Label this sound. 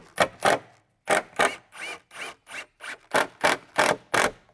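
cordless drill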